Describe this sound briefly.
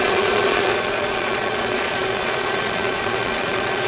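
Glebar PG-9DOD OD grinding machine running as its wheel grinds a hard transmission bushing on an arbor under coolant: a steady motor hum with the hiss of coolant spray and grinding.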